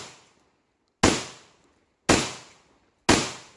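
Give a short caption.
Seven shots from a Black Aces Tactical Pro Series S Max semi-automatic shotgun loaded with Remington Game Load birdshot. They are fired one at a time.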